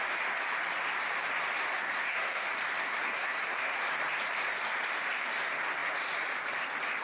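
Audience applauding steadily, then fading out over the last second or so.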